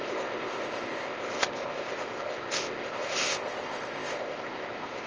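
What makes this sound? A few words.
paintbrush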